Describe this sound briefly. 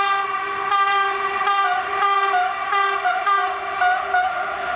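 An SNCF electric locomotive hauling a passenger train sounds its horn as it approaches.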